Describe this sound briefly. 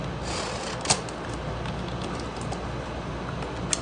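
A kitchen knife cutting through packing tape along the seams of a cardboard box: stretches of scraping and slicing, and scattered sharp clicks and taps, over a steady low hum.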